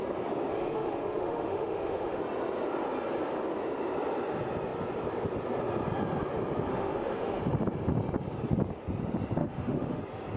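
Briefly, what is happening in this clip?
Freight train of empty stake flat wagons rolling past close by: a steady rumble and rattle of wheels on rail with faint high squealing tones.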